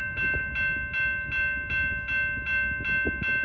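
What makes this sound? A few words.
crossing bell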